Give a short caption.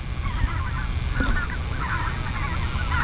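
A large flock of greater white-fronted geese (specklebellies) flying overhead and calling, with many short, high calls overlapping without a break. A low rumble sits underneath.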